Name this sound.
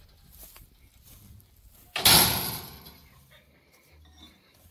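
feeder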